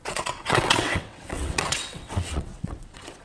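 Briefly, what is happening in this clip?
Irregular clicks, knocks and rustling of a hand wrench being worked on the fin's mounting nuts under the bumper, mixed with camera-handling thumps.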